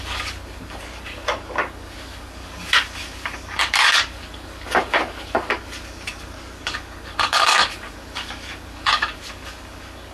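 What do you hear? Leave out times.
Small metal tools and parts clinking as they are picked up and set down on the scooter's plastic floor panel during engine work: scattered sharp clicks and clinks.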